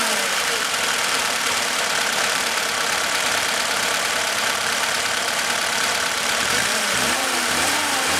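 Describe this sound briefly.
A 1980 VAZ 2101's four-cylinder engine running with the bonnet open. It idles steadily.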